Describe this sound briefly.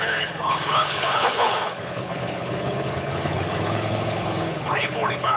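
A 485-cubic-inch Chevrolet V8 in a Pro Stock 4x4 pulling truck, held at high revs.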